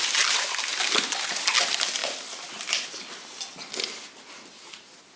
Sound effects > Human sounds and actions
30 people standing around a microphone eating an apple